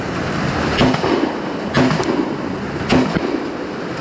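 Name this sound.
shotgun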